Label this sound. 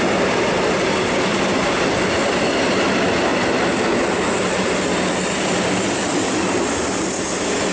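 freight train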